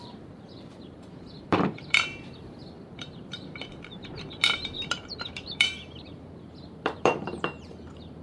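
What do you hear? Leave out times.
Cookware and utensils clinking and knocking.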